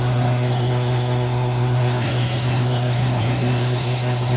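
Steady machine hum with an even hiss over it, unchanging throughout, from equipment running nonstop.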